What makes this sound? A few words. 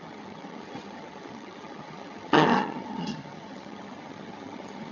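stones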